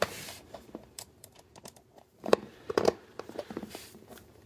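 Clicks, taps and scrapes of hand assembly: small screws and metal strengthener plates being handled and a multitool's screwdriver turned against a base panel, with two sharper knocks about two and a half and three seconds in.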